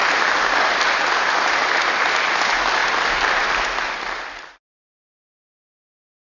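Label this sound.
audience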